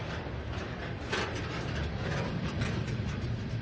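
Freight train's boxcars and lumber-loaded flatcars rolling past at close range: a steady low rumble of steel wheels on rail with sharp clanks and rattles now and then, the loudest about one and a half seconds in.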